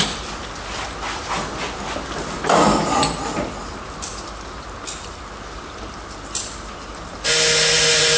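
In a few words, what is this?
engine starter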